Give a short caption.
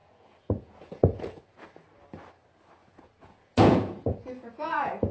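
A small basketball knocks against a plastic toy hoop's backboard and rim and drops onto a carpeted floor: a series of hollow thuds.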